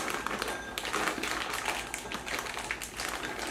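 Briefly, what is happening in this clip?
Plastic bag of chocolate chips crinkling as it is torn open and tipped, with the chips pattering into a ceramic bowl as a run of small clicks.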